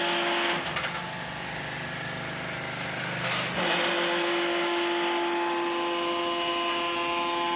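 Hydraulic crimped wire mesh machine running with a steady machine hum. About a second in the sound drops and changes for roughly three seconds, then a clunk comes and the steady hum returns.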